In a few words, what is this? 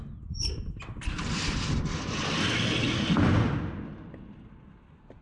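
noise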